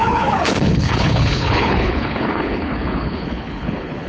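A single cannon shot from an armoured car's turret gun, its report followed by a low rumbling echo that dies away over a second or two.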